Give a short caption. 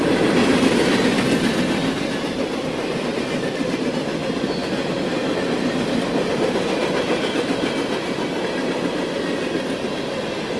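Norfolk Southern freight locomotive horn sounds a short note.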